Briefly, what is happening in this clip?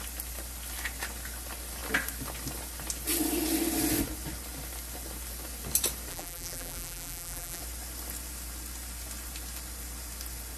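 Bean sprout pancake (kongnamul-jeon) frying in oil in a non-stick pan, a steady sizzle throughout.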